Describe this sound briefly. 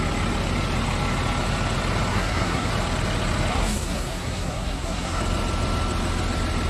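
Scania R 450 truck's 13-litre inline-six diesel engine idling steadily.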